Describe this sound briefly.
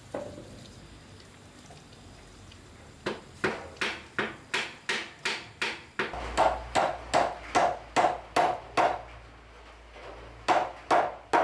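Hammer blows on wood: a few scattered knocks.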